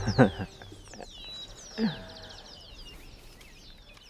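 Several birds chirping and calling in open countryside, with a brief louder sound about half a second in and a lower falling call about two seconds in; the sound fades away toward the end.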